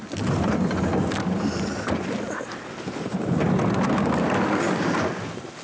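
Heavy low rumbling from the snow-covered cold tunnel, rising and falling in two long swells with a few sharp knocks.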